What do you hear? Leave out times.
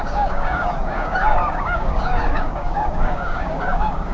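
A huge flock of snow geese calling in flight, hundreds of overlapping calls blending into one continuous din, over a low rumble of wind on the microphone.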